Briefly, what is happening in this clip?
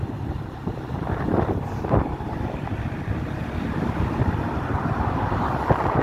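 Wind rushing over the microphone of a phone on a moving motorcycle.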